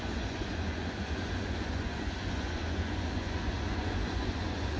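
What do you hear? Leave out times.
Freight cars of a mixed train (tank cars, covered hoppers, gondolas) rolling past: a continuous low rumble of steel wheels on rail, growing louder over the last part.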